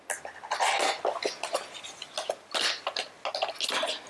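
Plastic shrink wrap being pulled and torn off a makeup palette by hand: irregular crinkling and crackling, with louder snaps about a second in and near three seconds.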